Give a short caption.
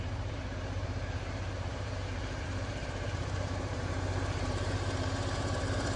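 Three Tasrail diesel-electric freight locomotives working under power as they haul a loaded log train past.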